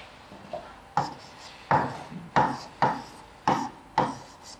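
Stylus tip tapping and scratching against the glass of an interactive whiteboard while handwriting, about seven faint sharp taps at uneven spacing.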